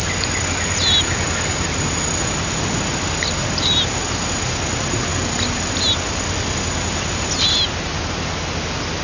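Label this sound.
insects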